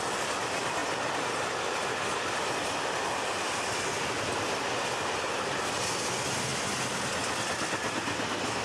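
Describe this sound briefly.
SNCF BB 36000-class electric locomotive 36012 passing with a long freight train of flat wagons. A falling whine comes as the locomotive goes by.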